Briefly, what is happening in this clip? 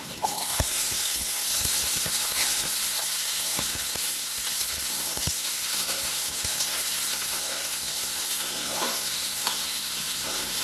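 Chopped garlic sizzling in a little hot oil in a nonstick pan, with a steel spatula scraping and clicking against the pan.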